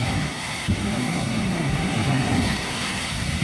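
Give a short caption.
Jet engine of a jet-powered monster fire truck running hard, shooting flame into a car: a loud steady rush with a high whine, and uneven low rumbling pulses on top.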